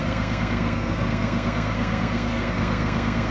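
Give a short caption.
Heavy diesel engine of earthmoving machinery running steadily.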